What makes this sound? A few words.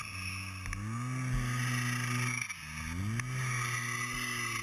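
snowmobile engine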